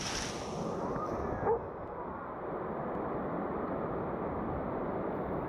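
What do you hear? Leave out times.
Steady rush of surf and shallow water washing around a paddleboard.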